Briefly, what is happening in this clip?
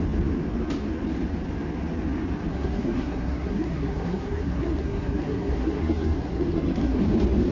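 Interior running noise of an old Cologne Stadtbahn light-rail car under way: a loud, steady low rumble with the odd click from the wheels and car body.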